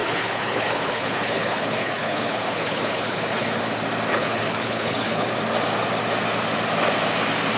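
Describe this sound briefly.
Large container ship passing close, a steady engine rumble and hum over the rush of its bow wave.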